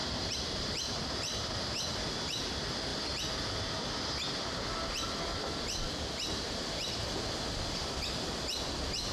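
Birds calling: a steady run of short, rising chirps, about two a second, over low, steady outdoor background noise.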